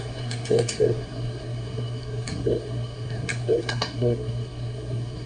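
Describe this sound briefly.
Scattered light clicks and taps over a steady low hum.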